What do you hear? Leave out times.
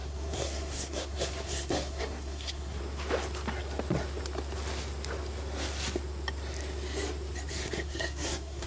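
Carbon-steel blade of a KA-BAR Pestilence Chopper carving shavings from alligator juniper: a continuous run of short scraping strokes of steel on wood.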